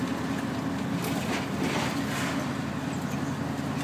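Neoplan N116 Cityliner's Mercedes V8 diesel engine running steadily under way, heard from the driver's seat as a low, even drone.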